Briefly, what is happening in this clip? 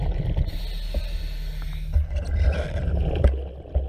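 Diver breathing through a regulator underwater: bursts of exhaled bubbles rushing out several times over a steady low hum.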